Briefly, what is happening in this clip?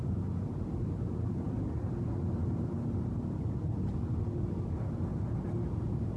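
A steady low background rumble with a faint hum.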